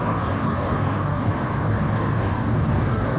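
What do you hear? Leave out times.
Night street traffic noise.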